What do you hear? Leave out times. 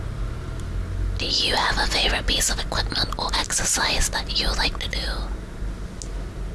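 A woman whispering in several runs of phrases, with short pauses between them.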